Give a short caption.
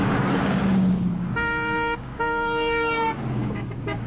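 Road traffic heard from a moving car.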